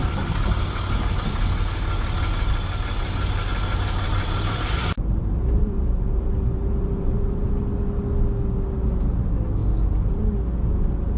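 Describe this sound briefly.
A 4x4 driving: a steady low engine and tyre rumble.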